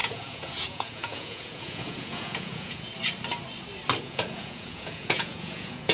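Food sizzling in a hot wok while a metal spatula stirs it, with irregular sharp clanks of metal on metal and a cluster of them near the end.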